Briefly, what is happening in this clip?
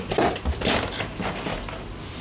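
Cardboard packaging being handled: scattered knocks, taps and scrapes of a cardboard box, its inserts and a small inner carton.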